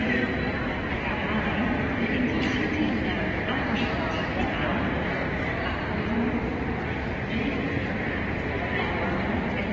Soundscapes > Indoors
Intern walla Dutch Hoog Catharijne station hall announcer 2026-01 HZA
iPhone 6 stereo recording of walla of lots of people talking Dutch in a wide hall at Utrecht Central Station (Hoog Catharijne). Some suitcases.
ambience, announcer, chatter, Dutch, speech, station, talking, voices, walla